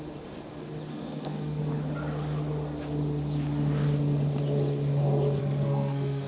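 A steady, low-pitched engine hum that grows louder through the middle and eases off near the end.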